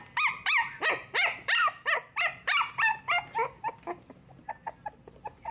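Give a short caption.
Young Huskimo and Teddy Bear puppies crying in short, repeated high cries.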